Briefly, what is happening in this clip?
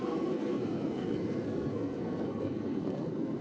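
Jet airliner's turbofan engine heard from inside the cabin beside the engine as the plane moves along the ground: a steady loud rumble.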